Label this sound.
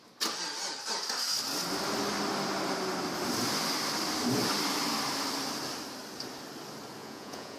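car engine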